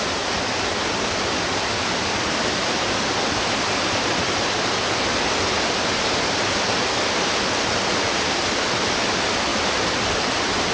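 Small forest waterfall and stream running high, a steady rush of water tumbling over stones. The channel is normally a mere trickle and is swollen by the wet winter weather.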